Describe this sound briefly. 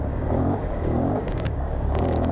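Dirt bike engine running while riding over sandy trail, its note rising and falling with the throttle, with wind buffeting the microphone.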